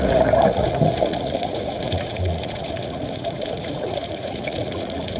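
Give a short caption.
A scuba diver's exhaled bubbles rushing out of the regulator, heard underwater.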